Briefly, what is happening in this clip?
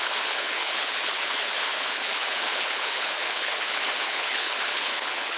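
Falling water, a steady even hiss without breaks.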